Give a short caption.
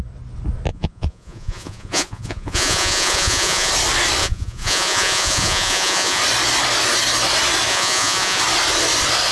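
A few scattered short noises.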